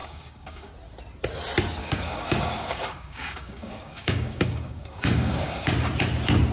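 Irregular knocks and scraping from wall-tiling work, with tools tapping and rubbing on ceramic tile and mortar. The knocks come more often in the second half.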